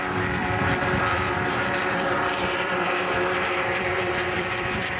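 A pack of small-engined 850 cc sedan race cars running at high revs on the circuit, their engines blending into one steady buzzing drone that swells slightly as the pack comes closest, about a second in.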